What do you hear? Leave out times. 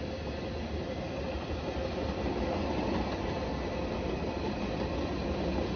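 Freight cars of a passing mixed freight train rolling by on the rails: a steady rumble and clatter of steel wheels on track.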